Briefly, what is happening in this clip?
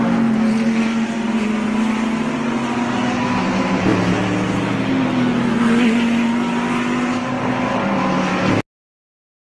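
GT race cars' engines running hard as they pass through a corner, the engine note falling and rising several times as they brake, shift and accelerate away.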